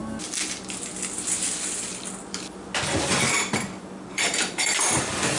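A high hiss lasting about two seconds, then two bursts of clattering as stainless steel kitchenware is set down on a steel tabletop. The second burst is the louder.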